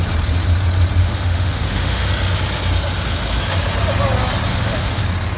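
A motor vehicle's engine running close by as a steady low rumble, with faint voices in the background.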